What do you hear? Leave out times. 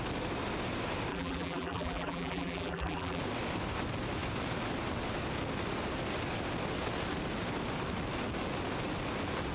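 Steady wind noise buffeting an action camera's microphone on a moving motorcycle, with engine and road noise underneath.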